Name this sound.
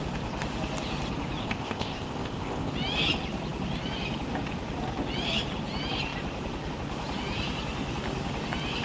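bird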